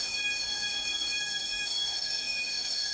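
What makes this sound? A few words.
tram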